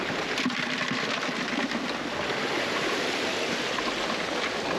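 Surf washing over shoreline rocks, a steady rushing hiss, with a few sharp clicks and knocks about a second in.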